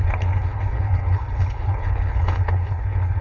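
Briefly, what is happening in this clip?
Steady low rumble of wind and road vibration picked up by a handlebar-mounted GoPro Hero 4 on a moving bicycle rolling over wet pavement and brick, with scattered sharp clicks and rattles from bumps in the road.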